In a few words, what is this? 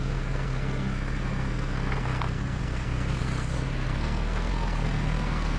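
engine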